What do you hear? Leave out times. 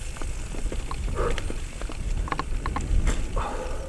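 Mountain bike descending a rough dirt trail: tyre and wind rumble buffeting the microphone.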